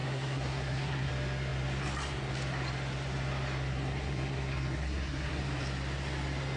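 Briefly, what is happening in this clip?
KATO hydraulic excavator's diesel engine running steadily as its demolition grapple tears into a timber-framed building, with repeated bursts of wood cracking, splintering and debris clattering down.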